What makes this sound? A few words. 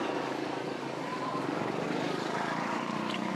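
vehicle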